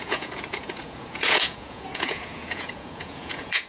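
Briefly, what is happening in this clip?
Plastic clicks and clacks of a Nerf dart blaster being worked by hand: a few light clicks.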